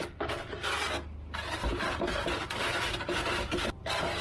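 Hands rubbing and pressing a curved sheet of 6 mm Depron foam as it is shaped into a round fuselage: a run of uneven scraping and rubbing strokes with short pauses.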